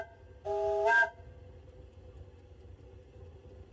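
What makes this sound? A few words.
steam locomotive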